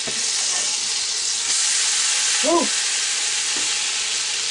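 Floured potato cakes frying in shallow hot oil in a skillet, a steady sizzle. A few faint clicks come through, and there is a short vocal sound about two and a half seconds in.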